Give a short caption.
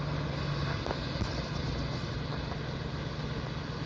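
Lifted GMC full-size SUV's engine running at low revs while crawling over rocks, its pitch stepping up and easing back down several times as the throttle is worked. A few sharp clicks sound now and then.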